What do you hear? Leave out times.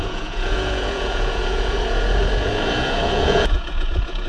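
Dirt bike engine running, its pitch rising and falling with the throttle over rough rocky ground.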